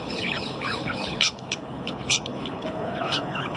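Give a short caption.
Small caged parrots, a budgerigar and a cockatiel, chirping and chattering.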